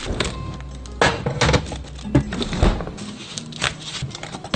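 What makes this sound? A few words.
knife chopping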